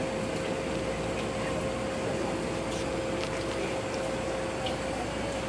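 Automatic tunnel car wash machinery running: a steady hum with one constant mid-pitched tone over an even wash of spraying water and motor noise. Heard through the viewing-window glass.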